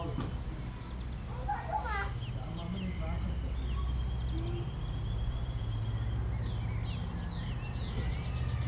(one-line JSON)
{"title": "Beselich Niedertiefenbach - Garten / garden", "date": "2009-05-21 17:00:00", "description": "21.05.2009 Beselich Niedertiefenbach, Feiertag, Gärten zwischen Häusern\nholiday, gardens between houses", "latitude": "50.44", "longitude": "8.14", "altitude": "208", "timezone": "Europe/Berlin"}